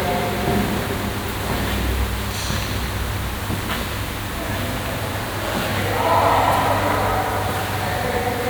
Berlin, Plänterwald station - station walk
walk in s-bahn station Plänterwald, vietnamese flower sellers talking, escalator, elevator, hall ambience. this station seems to be out of service, very few people around
Berlin, Deutschland